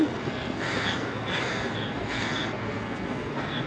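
Crow cawing three times, harsh calls less than a second apart, with faint short high chirps repeating in the background.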